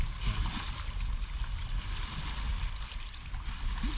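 Small lake waves washing and splashing over a stony shoreline and a half-submerged boulder, over a steady low rumble.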